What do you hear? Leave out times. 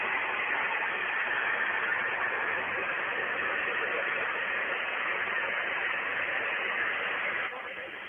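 11-metre CB radio receiver hissing with steady band static.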